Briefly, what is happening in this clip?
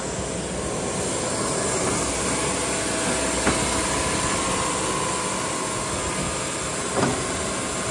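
Baker band sawmill running steadily.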